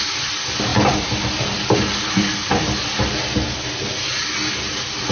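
Chopped onions and tomato paste sizzling as they fry in a metal pot, stirred with a wooden spoon that knocks and scrapes against the pot every second or so.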